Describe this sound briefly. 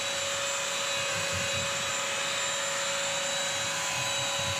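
Bissell CrossWave wet/dry vacuum running over tile floor, picking up pet hair: a steady motor whine over a suction hiss, holding one pitch throughout.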